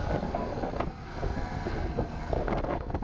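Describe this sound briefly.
Hitachi Zaxis 670H hydraulic excavator working: its diesel engine runs hard under hydraulic load, with clanks of the bucket and the clatter of dirt and rock dropping into a steel tipper body.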